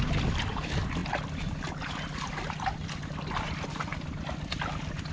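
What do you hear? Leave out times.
Low wind rumble on the microphone over a steady low hum, with scattered small splashes and squelches of feet and hands moving through shallow muddy water.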